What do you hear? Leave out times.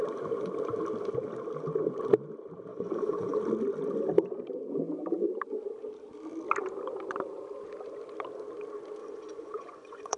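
Underwater sound picked up by a submerged action camera: a steady, muffled drone with a few sharp clicks and gurgles.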